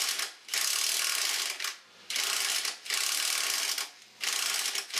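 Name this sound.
impact wrench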